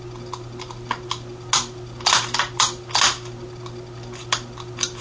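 A series of light metallic clicks from a cleared Magnum Research 1911 G10 10mm pistol as its slide, hammer and trigger are worked by hand, re-creating a short-stroked trigger pull. A few faint clicks come first, then a cluster of sharper ones around the middle, then softer ones near the end.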